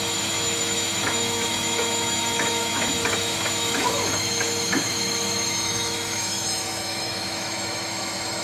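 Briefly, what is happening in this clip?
A 2.2 kW high-speed milling spindle running at just under 14,000 rpm with a steady whine while it drills 1 mm holes, over the rattling of the mill's ordinary milling head.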